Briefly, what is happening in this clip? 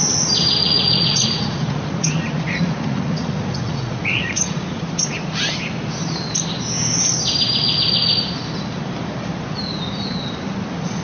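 Birds chirping in a looped birdsong track: sharp high chirps and a short rapid trill.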